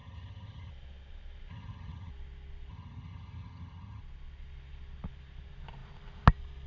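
Caterpillar 289D compact track loader's diesel engine idling steadily, with a single sharp click about six and a half seconds in.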